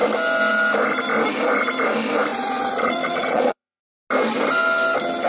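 USCutter vinyl plotter cutting vinyl: its motors whir steadily as the blade carriage and sheet move, with two short higher whining runs, about half a second in and about two and a half seconds in. The sound cuts out completely for half a second just past the middle.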